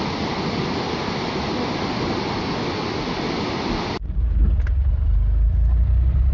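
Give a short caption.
A waterfall's rushing water, a dense steady hiss.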